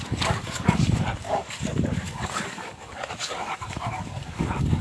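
Saint Bernard and Great Dane play-fighting: panting, with several short bouts of low, rough growling as they wrestle.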